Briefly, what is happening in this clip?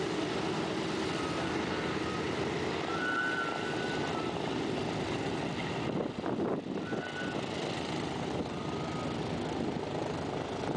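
Boeing B-17 Flying Fortress's four Wright R-1820 Cyclone radial engines running as the bomber taxis past and away, a loud, steady engine noise.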